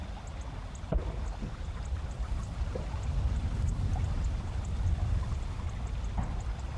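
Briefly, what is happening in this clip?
Steady rush of a river's shallow rapids, with autumn insects chirping faintly in an even, high ticking.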